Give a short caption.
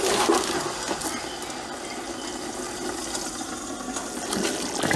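Thick blended tomato-and-pepper sauce bubbling and spitting in a pot as it reduces.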